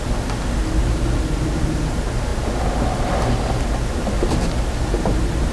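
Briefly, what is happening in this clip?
Steady low background rumble, with a few faint clicks as the multimeter test leads are held against the capacitor's wires.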